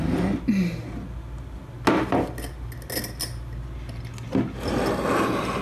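A clip-top glass jar being opened: two sharp clacks from the wire clasp and glass lid about one and a half seconds in, a few lighter clicks after, then a soft scraping rub as the lid is swung up.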